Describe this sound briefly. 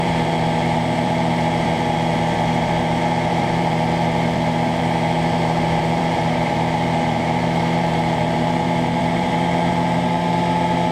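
Freshly overhauled Rotax 503 two-cylinder two-stroke engine running steadily, driving an ultralight in flight.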